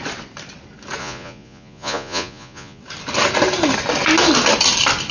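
Plastic blister packaging and cardboard crinkling and clicking as a toy is worked out of its box, in short bursts that grow busier and louder in the second half. A child makes a couple of short vocal sounds partway through.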